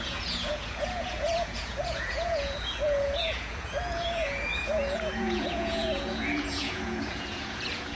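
Small birds chirping and twittering over a repeated low note about twice a second and soft, steady low tones.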